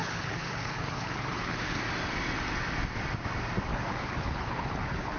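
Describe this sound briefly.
Street traffic: a steady hum of cars and motorbikes passing.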